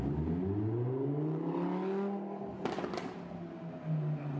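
Lamborghini Huracán's 5.2-litre V10 revving up hard as the car pulls away, its note climbing for a couple of seconds. A few sharp exhaust pops follow about two and a half seconds in, and then the engine note drops.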